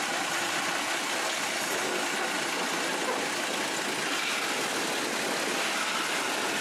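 GE 25-ton diesel switcher's engine running as the small locomotive rolls past, a steady rough drone, with a brief hiss about four seconds in.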